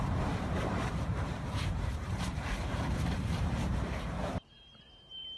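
Kilauea lava fountain at an erupting fissure: a steady, loud rushing noise with many crackling pops of spattering lava. It cuts off suddenly about four and a half seconds in, and a high steady beep sounds near the end.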